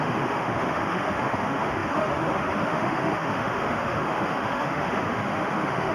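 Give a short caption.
Shallow rocky stream flowing over stones: a steady rush of water.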